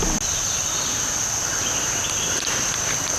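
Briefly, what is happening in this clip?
Rainforest insect chorus: a steady, high-pitched buzz with no break.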